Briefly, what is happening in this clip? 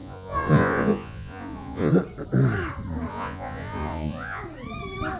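Preschool children talking and playing, several young voices overlapping.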